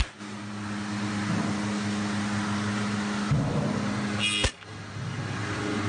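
CNC wood tenoning machine running with a steady motor hum. Two sharp clicks cut in, one just after the start and one near the end, and a short hiss comes just before the second.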